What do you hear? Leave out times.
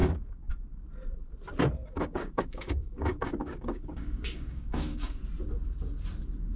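Knocks and clicks of a steel pipe being set and clamped in a chop saw's vise.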